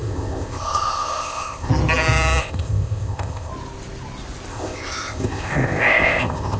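Sheep bleating in a pen, about five calls one after another, the first two the longest, over a low steady rumble.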